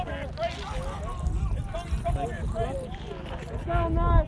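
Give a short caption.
Men's voices talking and calling in the background, over a low rumble on a body-worn microphone.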